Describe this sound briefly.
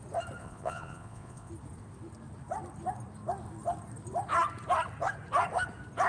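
Dogs barking and yipping in short, sharp calls while playing.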